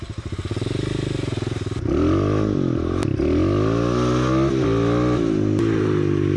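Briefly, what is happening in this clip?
125cc dirt bike engine being ridden, its pitch rising and falling again and again with the throttle and gear changes.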